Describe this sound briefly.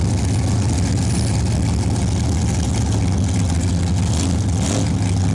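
Chevrolet drag car's engine running at the starting line with several sharp revs.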